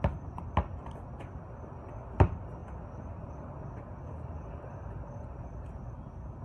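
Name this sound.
basketball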